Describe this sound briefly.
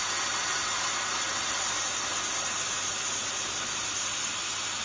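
Handheld fiber laser cutting head cutting sheet metal, its assist gas blowing out of the nozzle in a steady loud hiss.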